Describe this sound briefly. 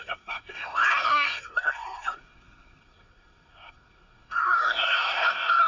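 Excited shouting and whooping from people on a fishing boat, loud and high-pitched.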